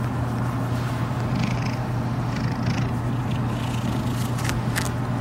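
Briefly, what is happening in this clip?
Domestic cat purring steadily, held close.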